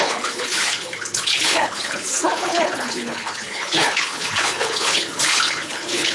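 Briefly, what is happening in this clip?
Water splashing and being poured in a bathtub while a dog is washed, with short splashes from hand-scrubbing and water poured from a cup over its coat.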